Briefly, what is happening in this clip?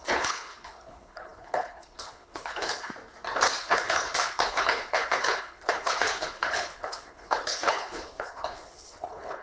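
Dog working a wooden Dog Brick treat puzzle with nose and paw: its sliding blocks knock, clack and scrape irregularly against the board.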